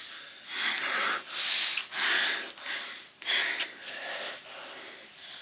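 A couple breathing heavily while kissing: loud, breathy gasps and exhalations, about one a second.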